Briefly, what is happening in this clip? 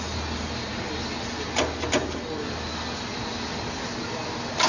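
MGB's 1.8-litre B-series four-cylinder engine with a Weber DCOE sidedraft carburettor idling roughly: cylinders 1 and 4 are not delivering the same power as 2 and 3, so the engine shakes at idle.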